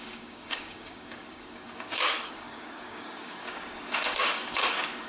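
Hard plastic clicks and clacks from a baby's jumperoo bouncer and the toys on its tray as the baby bats them and bounces: a few single knocks, then quick clusters of clacks near the end.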